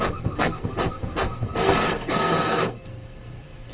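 A printer running, with a quick, even, rhythmic chatter over a steady whine. It stops about three seconds in.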